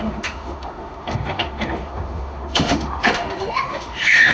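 Irregular sharp clicks and knocks from working the hand hoist rigged to a Douglas fir log on a truck bed, over a low steady hum. A short higher-pitched sound comes near the end.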